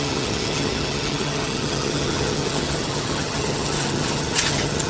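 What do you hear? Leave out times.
Steady machine hum and hiss.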